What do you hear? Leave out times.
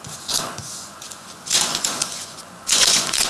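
Trading cards and foil card packs being handled: several short bursts of rustling and sliding card stock and crinkling wrapper.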